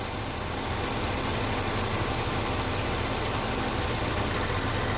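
Car engine idling steadily, heard close up at the engine cover, on a freshly changed set of spark plugs.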